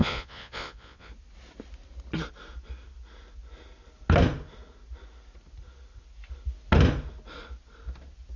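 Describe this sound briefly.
A heavy thump.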